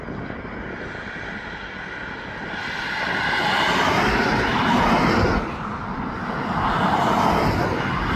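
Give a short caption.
Coal hopper wagons rolling across a steel truss railway viaduct.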